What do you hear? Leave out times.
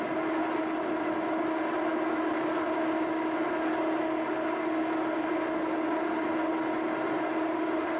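Steady machinery hum of a BC Ferries Salish-class ferry: a constant loud drone with a low tone and overtones above it, unchanging throughout.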